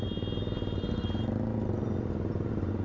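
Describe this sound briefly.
Motorcycle engines idling and running at low speed in stop-and-go traffic, a steady, pulsing low hum.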